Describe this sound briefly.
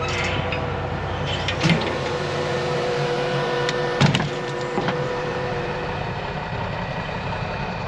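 Truck and tractor engines running steadily, with a few sharp metal clanks from hatch lids and latches on a seed cart.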